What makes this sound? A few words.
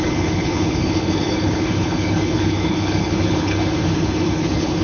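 mechanical hum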